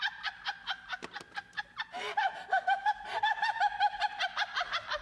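A woman laughing hard in quick, high-pitched bursts. It is thinner at first and runs on in a dense stretch from about two seconds in.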